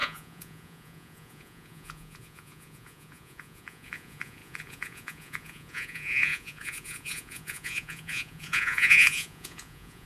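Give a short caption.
Pressed eyeshadow being scraped and crumbled out of its compact into a glass bowl: a fast run of fine scratching strokes.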